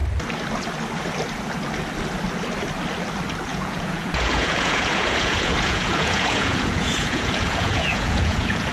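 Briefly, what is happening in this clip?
Shallow creek water running over stones, a steady rushing hiss.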